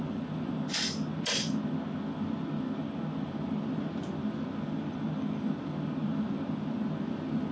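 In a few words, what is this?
alignment rig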